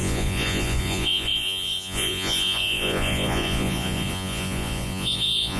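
Steady road-traffic rumble with vehicle horns honking several times, a couple of short honks in the first few seconds and another near the end.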